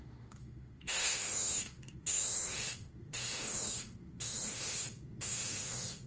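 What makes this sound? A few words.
spray can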